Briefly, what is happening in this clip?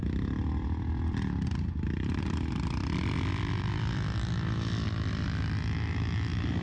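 Honda Rancher 420 ATV's single-cylinder four-stroke engine running under throttle as the quad rides off along a sandy dirt trail.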